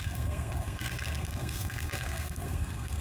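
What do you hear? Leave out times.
Rusted steel hydraulic jack being handled in gloved hands: scattered small clicks and scrapes of its stiff rusty parts.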